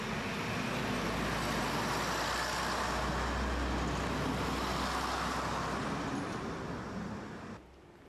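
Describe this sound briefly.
First-generation Class 117 diesel multiple unit passing close by.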